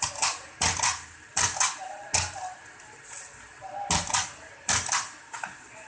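Rubber stamp being struck onto a paper bill on a wooden counter and inked on a stamp pad: about a dozen sharp knocks, mostly in pairs, with a pause in the middle.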